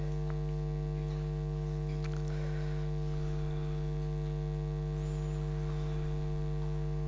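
Steady electrical mains hum from the microphone and sound system: a low, unchanging buzz with a ladder of higher overtones, with no speech over it.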